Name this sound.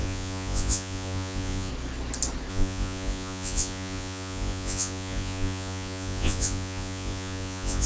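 mouse click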